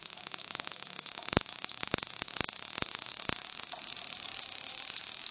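An 1890 Wimshurst electrostatic machine throwing sparks across its gap. Irregular sharp snaps come every half second or so, the loudest about a second in, over a faint crackle.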